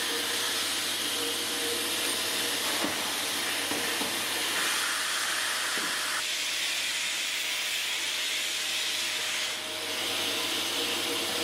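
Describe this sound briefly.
Festool CTL 26 dust extractor running with a steady hiss as its hose draws at the workpiece, while a cordless drill bores into the wood at times; a few faint knocks.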